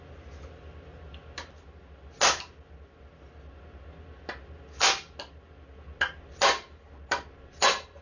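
A hand-held mechanic's driver working a screw on a lathe headstock, giving about ten sharp metallic clicks at uneven intervals, four of them much louder than the rest.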